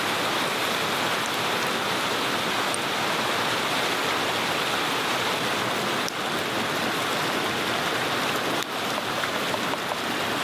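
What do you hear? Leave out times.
A fast-running forest creek rushing steadily, an even wash of water noise.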